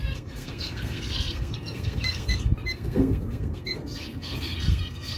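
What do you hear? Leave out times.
Small caged birds in a colony chirping and twittering continuously, in many quick high trills.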